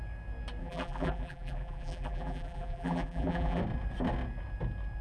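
Steady low rumble inside a drag race car's cockpit, with a constant thin whine over it. A few louder muffled bursts come about three to four seconds in.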